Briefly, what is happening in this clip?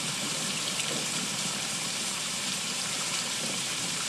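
Heavy rain falling steadily.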